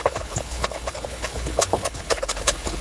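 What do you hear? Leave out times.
Chef's knife cutting red potatoes and carrots on a wooden cutting board.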